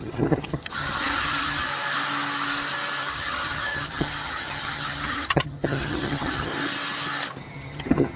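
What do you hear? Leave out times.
Electric welding arc on a steel frame rail.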